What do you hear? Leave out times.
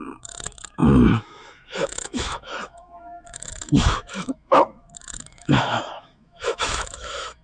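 A man breathing hard after a heavy set of dumbbell lateral raises.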